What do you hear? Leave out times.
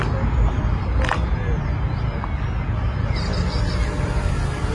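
Steady low outdoor rumble.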